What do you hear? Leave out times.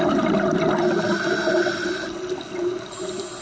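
Scuba diver breathing through a regulator underwater.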